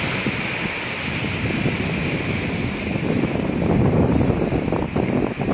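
Strong wind buffeting the phone's microphone, with surf breaking on the beach underneath.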